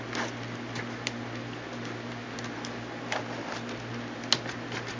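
Laptop hard drive being worked out of its drive bay by hand: a few scattered small clicks and light scrapes over a steady low hum.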